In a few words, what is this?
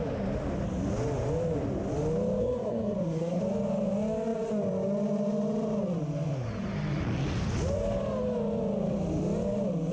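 quadcopter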